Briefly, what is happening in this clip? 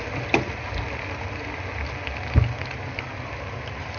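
Cabbage pakoras deep-frying in hot oil in a steel pan.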